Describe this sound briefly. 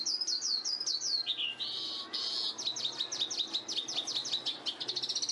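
Oriental skylark singing.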